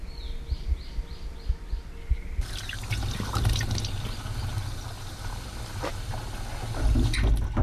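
Water running from a tap into an outdoor sink basin, splashing steadily, starting about two and a half seconds in. Before it, a low rumble with a quick run of high chirps.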